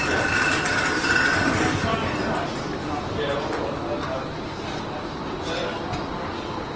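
Balls clinking in a draw bowl as a hand rummages through them, under a low murmur of voices in the hall, with one sharper clink near the end.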